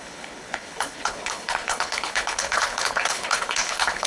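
Audience applauding: a few scattered claps about a second in, growing into steady clapping.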